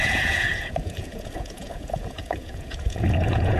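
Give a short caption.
Scuba diver breathing through a regulator underwater: hissing inhales with a steady tone in them alternate with low, bubbling exhales, about four breaths in a slow, regular rhythm.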